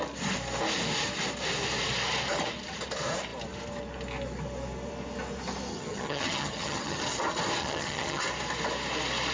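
Terex road-rail excavator running, its diesel engine giving a steady low hum as the hydraulic arm works a sleeper-handling attachment, with a faint whine now and then.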